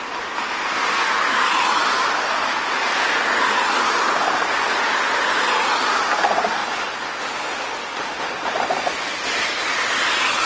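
Road traffic passing on a city street: steady tyre and engine noise that swells and fades as cars drive by, with a few brief ticks about six and a half and eight and a half seconds in.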